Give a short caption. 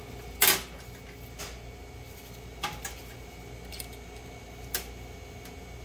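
A steady machine hum.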